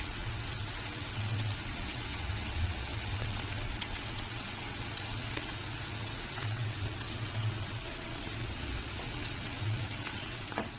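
Sliced onions sizzling in hot oil in a metal pan: a steady hiss with scattered small crackles. The sound fades out near the end.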